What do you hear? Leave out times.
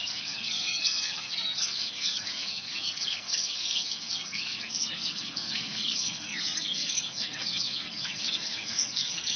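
A flock of small songbirds chirping and chattering continuously, many short calls overlapping into a dense chorus.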